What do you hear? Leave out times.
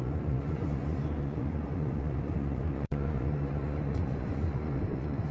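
Steady low roar of an airliner cabin in flight, the engine and airflow noise heard from a passenger seat.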